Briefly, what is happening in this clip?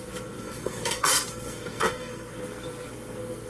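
A utensil stirring liquid in a glass mixing bowl.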